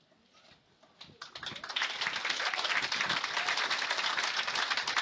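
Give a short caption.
Crowd applause.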